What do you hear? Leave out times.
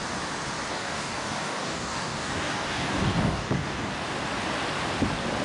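Fast river rapids rushing over rock, a steady roar of white water.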